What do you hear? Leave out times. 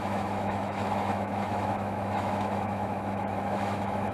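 A steady electrical hum with an even rush of air, like an electric fan motor, that switches on suddenly and keeps running.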